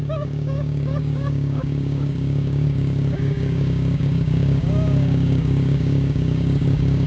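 Yamaha MT-09's inline three-cylinder engine running through a Black Widow full exhaust with the baffle removed. The revs drop back to a loud, steady idle right at the start, and the engine is blipped up and down a couple of times near the end.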